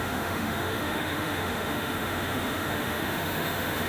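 Steady drone of running plastic-processing machinery, the recycled-pellet drying ovens with their electric motors, with a constant low hum and a faint high whine.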